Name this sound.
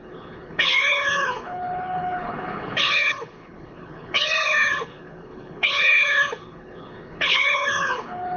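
cat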